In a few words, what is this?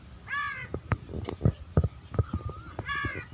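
crow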